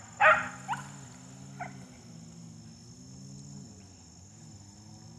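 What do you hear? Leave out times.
Beagle puppies baying on a rabbit's track, faint, in short bursts.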